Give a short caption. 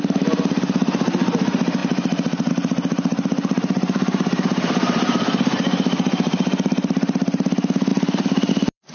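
Small motorcycle engines running at a steady road speed close by, with a steady drone.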